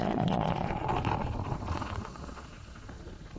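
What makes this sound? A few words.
beer pour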